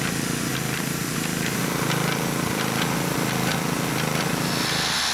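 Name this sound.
car horn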